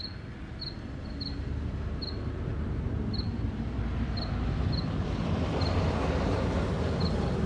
This take was made from inside the house, through the window. Crickets, voices, cars and a violin heard from about 40 meters.
Rocha, Uruguay, 16 January